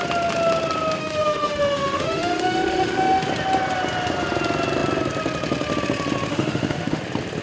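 A siren wailing: its pitch sweeps quickly up, then slides slowly down over a few seconds, twice over. Motorcycle engines run beneath it as they pass.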